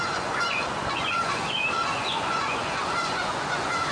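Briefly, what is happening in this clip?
Birds calling repeatedly, with many short high chirps, over a steady wash of splashing water from a small pond fountain.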